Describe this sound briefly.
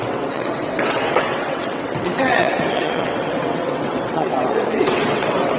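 Badminton rackets striking a shuttlecock during a doubles rally: several sharp, irregularly spaced hits over a steady background of voices.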